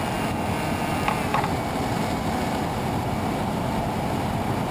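Steady wind rushing across the microphone, with a faint high thin tone over it and two light clicks about one and a half seconds in.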